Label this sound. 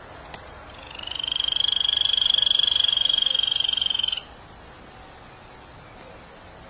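animal call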